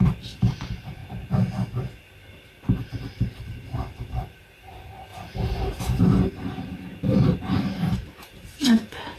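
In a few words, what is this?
glue bottle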